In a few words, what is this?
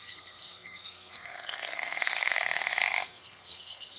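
frog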